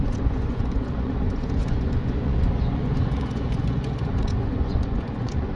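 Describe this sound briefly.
Plastic chocolate-bar wrappers crinkling and clicking as the bars are handled, pulled from a cardboard box and set down one after another, over a steady low background rumble.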